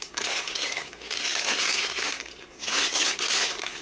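Clear plastic packaging bag crinkling in about three bursts, each roughly a second long, as hands unwrap a laptop power adapter from it.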